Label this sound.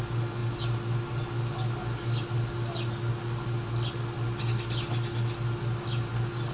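hum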